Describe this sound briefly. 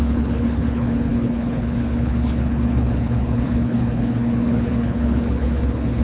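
Steady low mechanical hum of indoor room tone.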